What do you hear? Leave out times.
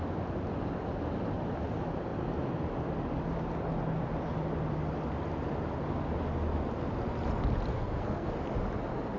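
Creek water rushing steadily over rocks.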